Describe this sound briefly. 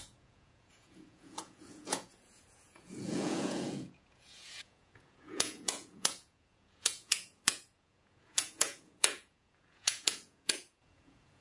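Small magnetic balls clicking as they snap onto each other, in quick clusters of sharp clicks with short pauses between. A few brief scraping rattles come in among the clicks.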